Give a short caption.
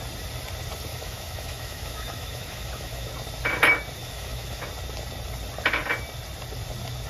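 Ground masala paste sizzling steadily in hot oil in an aluminium pot as it is fried down after a little water was added, with a few sharp clinks of a steel spoon against the pot.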